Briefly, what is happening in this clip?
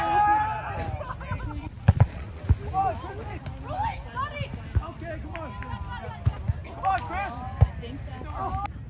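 A grass volleyball rally: several sharp smacks of hands and forearms hitting the ball, with players shouting calls to each other between the contacts.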